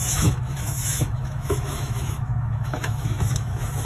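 Cardboard rubbing and scraping as a boxed product is slid up and out of a corrugated cardboard shipping carton, with a few light ticks, over a steady low hum.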